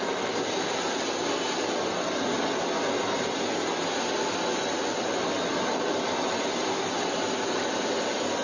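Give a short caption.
Handheld hair dryer running close by, a loud, steady rush of blown air.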